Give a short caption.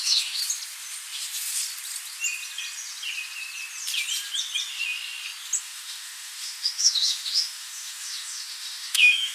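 Several songbirds singing and calling over one another, short chirps and quick trilled phrases, over a steady background hiss.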